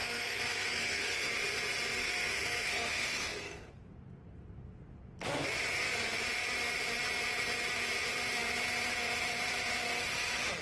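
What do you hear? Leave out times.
Electric mixer grinder running at full speed as it blends mango, coconut water, coconut malai and ice into a smooth shake.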